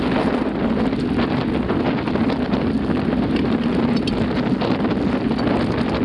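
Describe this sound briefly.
Wind rushing over the microphone of a mountain bike moving along a gravel track, steady throughout, with the tyres crunching over loose stones as a scatter of small clicks.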